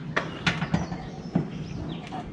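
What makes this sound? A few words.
bumper trim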